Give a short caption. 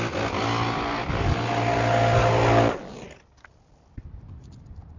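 Small gas engine of lawn equipment running steadily at speed.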